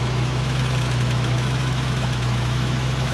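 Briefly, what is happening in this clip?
Electric desk fan running steadily: a constant low motor hum with a rush of blown air.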